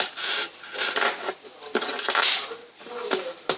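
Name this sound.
plastic packaging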